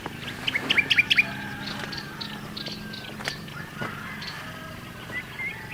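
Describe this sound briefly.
Birds calling.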